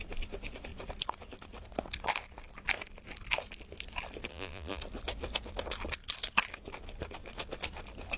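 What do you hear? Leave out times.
Close-miked crunching and chewing of crisp deep-fried samosa pastry.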